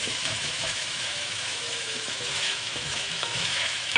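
Sliced bell peppers and onions sizzling in hot oil in an enamelled pan while being stirred, a steady frying hiss. A single sharp click near the end.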